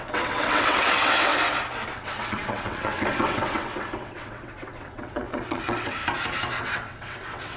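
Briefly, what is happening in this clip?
Breath blown through the tubing of a dismantled trombone whose bells are stuffed with flowers, giving a rasping, breathy air noise rather than notes. It comes in swells.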